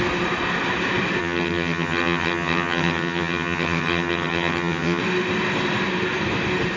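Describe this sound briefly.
Iron ore train's hopper wagons rolling past on steel rails: a steady, dense rumble and rattle of wheels on track, with a few faint held tones ringing through it.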